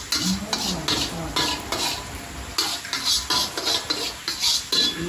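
Metal spatula scraping and stirring food in a wok over a gas burner, with a steady sizzle of frying. The scrapes and clicks of metal on the wok come irregularly, several a second.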